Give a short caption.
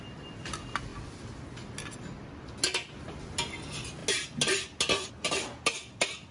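Metal ladle and wok spatula clanking and scraping against a carbon-steel wok as stir-fried noodles are scooped out, in bursts of rapid strikes, over a steady low rumble.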